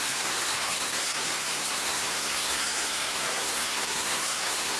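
Rain falling steadily: a faint, even hiss of rainfall with scattered small drop ticks.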